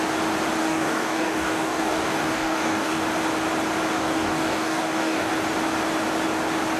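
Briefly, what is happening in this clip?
Class 66 diesel-electric locomotive's EMD two-stroke V12 idling at a standstill: a steady hum with one clear held tone, over a continuous hiss, in heavy rain.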